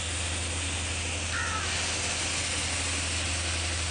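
Chicken tikka skewers sizzling in oil on a hot flat tawa: a steady frying hiss. A short high-pitched sound cuts in briefly about one and a half seconds in.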